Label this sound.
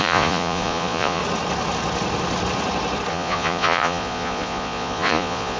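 sawmill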